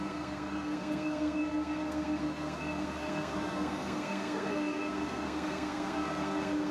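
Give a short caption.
Gondola lift terminal machinery running: a loud, steady mechanical hum with a constant high whine above it as the cabins move through the station.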